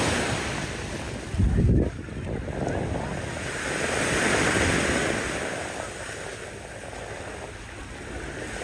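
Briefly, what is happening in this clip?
Small waves breaking and washing up a sandy shore.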